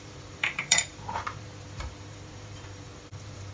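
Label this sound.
food into bowl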